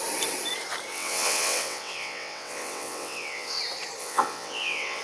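Young macaques scuffling together on rocks and leaf litter, a rustling hiss in the first two seconds, then a few short high calls that fall in pitch and a single sharp tick.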